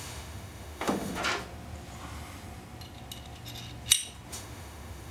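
Metal parts of a bearing-cup installation tool being handled: a short scrape about a second in, then a sharp click about four seconds in, over a steady low hum.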